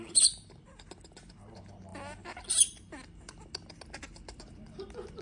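Baby macaque giving short high-pitched squeaks, two sharp ones about half a second and nearly three seconds in, with a brief wavering call between them, over soft rustling and small clicks: a young monkey begging to be held.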